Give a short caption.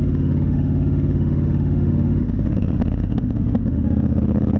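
Triumph Scrambler 1200 XC's parallel-twin engine running under way, heard from the rider's seat.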